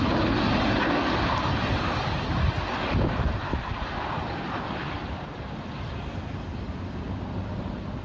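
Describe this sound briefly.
Jet engines of a Boeing 737 running on the runway.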